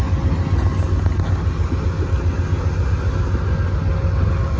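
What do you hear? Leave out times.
Steady low rumble of a moving passenger train heard from inside the car.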